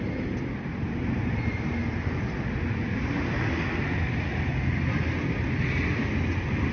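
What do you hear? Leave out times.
Street traffic going by steadily.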